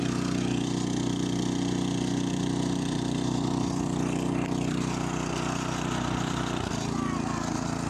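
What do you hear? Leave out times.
Small engine of a two-wheel walk-behind tractor running steadily as it drives along and heads up a slope.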